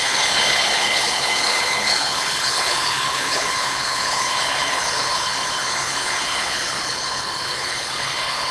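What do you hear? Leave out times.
Wltoys V912 fixed-pitch radio-controlled helicopter in flight.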